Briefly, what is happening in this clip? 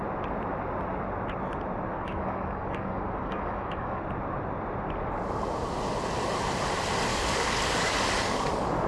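Cars driving through deep floodwater: a steady rush of churned water and engine noise.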